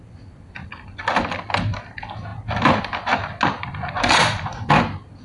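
Hard plastic clicking and rustling: action-figure armor parts being handled and taken from a clear plastic blister tray. An irregular string of sharp clicks starts about a second in.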